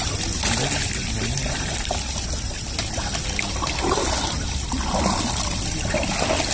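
Shallow pond water trickling and lightly splashing, with a few faint clicks.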